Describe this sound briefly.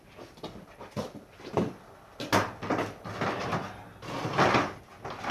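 Irregular knocks, clunks and scrapes as a vehicle grille is handled and set on a stepladder, mixed with footsteps.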